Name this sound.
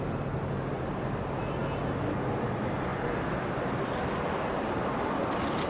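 car engine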